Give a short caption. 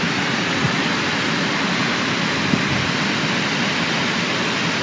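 Steady rushing of river rapids: an even hiss with no breaks.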